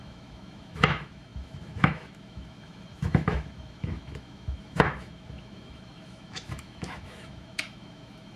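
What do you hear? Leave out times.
Chef's knife slicing a tomato on a wooden cutting board.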